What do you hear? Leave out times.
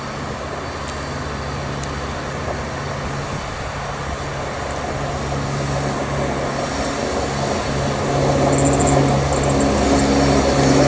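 ScotRail Class 170 Turbostar diesel multiple unit pulling out and running past, its underfloor diesel engines growing steadily louder as it approaches.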